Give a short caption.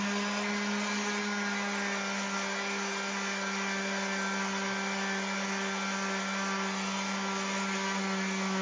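Power sander running steadily with a 220-grit sanding disc on a scratched car wheel rim, taking out the lines left by coarser paper: a steady motor hum over a rubbing hiss.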